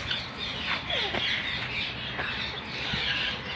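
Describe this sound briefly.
A chorus of many small birds chirping at once, a steady stream of short, high chirps overlapping one another.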